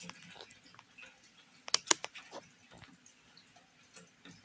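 A crochet hook working chunky t-shirt yarn through stitches: soft rustles with scattered small clicks and ticks, the loudest cluster about one and a half seconds in.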